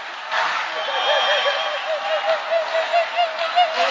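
A person talking in a fairly high-pitched voice, with rapid rises and falls in pitch.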